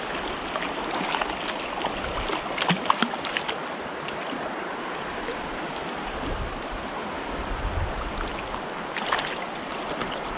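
Shallow mountain stream running over cobbles in a steady rush. Short splashes and crackles come about three seconds in and again about nine seconds in as a hooked trout is brought to the net.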